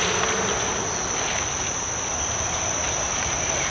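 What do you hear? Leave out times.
Forest insects keep up a steady, unbroken, high-pitched drone over a low background hiss.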